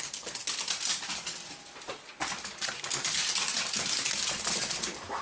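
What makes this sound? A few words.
dog claws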